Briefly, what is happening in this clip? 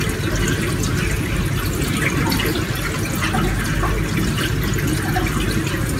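Steady aquarium water noise, with filter water running and air bubbling and fine ticks of trickling throughout.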